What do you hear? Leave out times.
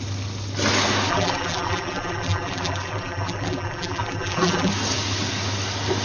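Browned onions frying and sizzling in oil in a large metal pot.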